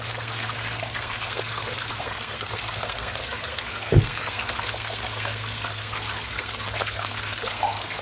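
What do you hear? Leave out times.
Water trickling and splashing steadily in a stock-tank fish pond, over a faint low hum.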